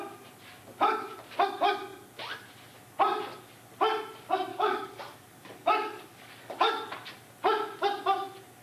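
A dog barking over and over, in quick groups of one to three barks about once a second.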